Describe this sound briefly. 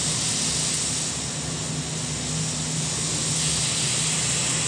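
Airbrush (Richpen 213 with a 0.3 mm nozzle) hissing steadily as air and paint spray from the nozzle.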